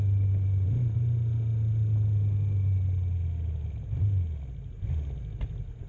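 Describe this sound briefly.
1981 Yamaha XS400 parallel-twin motorcycle engine under way.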